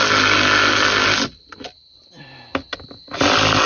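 Power driver running lag bolts up through a plywood board from underneath: one run stops abruptly about one and a half seconds in, a few clicks follow, and a second run starts near the end.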